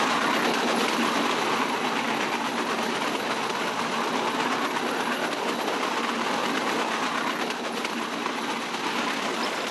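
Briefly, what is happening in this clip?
Bamboo train (norry) rolling along the rails.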